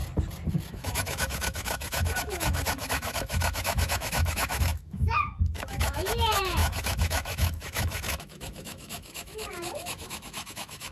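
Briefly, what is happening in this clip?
A carrot scraped against a flat metal hand grater in rapid, rhythmic rasping strokes.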